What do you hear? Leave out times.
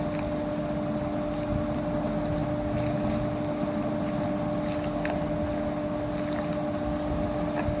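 Steady low drone with a constant hum, under the soft squelching and scraping of a white plastic spoon stirring a mayonnaise-and-cream-coated salad in a plastic bowl.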